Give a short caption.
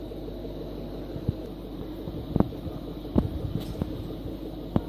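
Steady low hum of an aquarium pump.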